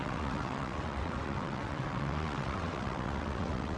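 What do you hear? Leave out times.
Steady city street traffic.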